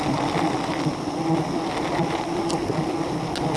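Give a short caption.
A colony of wild honeybees buzzing steadily and densely around their open comb, a continuous swarm hum. A few short knocks and rustles sound over it as the comb is handled.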